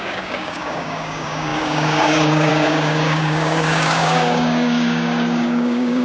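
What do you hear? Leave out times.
Tuned 600 hp Nissan GT-R R35's twin-turbo V6 through an HKS exhaust, accelerating hard.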